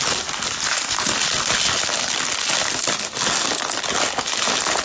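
Plastic bags and packaging film crinkling and rustling without a break as they are handled and pushed together.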